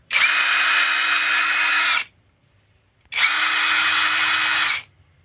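MHR Tools 21V cordless impact wrench run twice with no load, each run about two seconds: the motor whirs at a steady pitch, spins up quickly when the trigger is pulled, and winds down when it is released.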